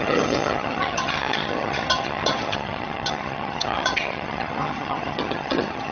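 Stainless steel bowl and metal chopsticks clinking and knocking on the table and against other metal bowls: a scatter of short sharp clicks, with a close pair about five and a half seconds in as the emptied bowl is set down.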